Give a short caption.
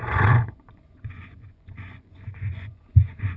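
Camera handling noise: irregular bursts of rubbing and rustling against the microphone of a body-worn action camera.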